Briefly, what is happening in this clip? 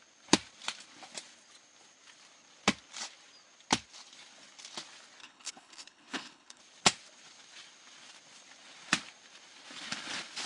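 Wild bamboo shoots being snapped off by hand.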